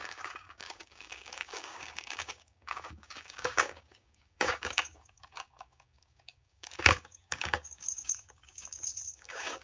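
Crinkling and rustling of a translucent plastic zip pouch and the small toiletries being handled in it, broken by a few sharp knocks as items are set down.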